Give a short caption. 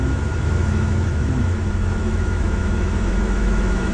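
Bus engine and drivetrain heard from inside the bus as it drives, the engine note rising and falling several times with the gear changes under a steady high whine.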